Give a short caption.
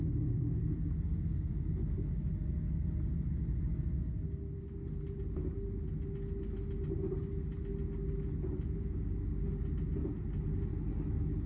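A motor vehicle's low, continuous rumble.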